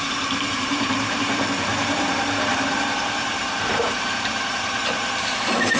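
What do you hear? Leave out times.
Wood lathe running at slow speed while a drill bit in the tailstock chuck bores through a small wooden bead, in two long spells of drilling with a few sharp knocks between.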